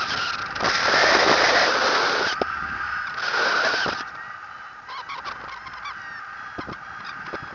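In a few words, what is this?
wind noise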